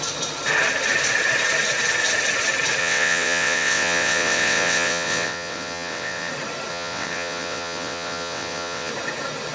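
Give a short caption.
Milling machine spindle running with a boring bar in a boring head, boring out a hole in an 8 mm plate.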